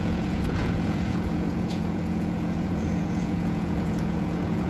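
Steady low mechanical hum over an even hiss of sleet falling on a wet courtyard, with a short scuff or knock about a second in.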